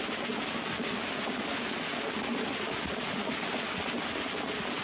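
Steady rain falling on leaves and rocks, a dense even hiss of drops.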